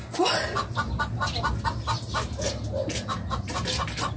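Chickens clucking: a quick run of short clucks, about four or five a second, after a single rising call.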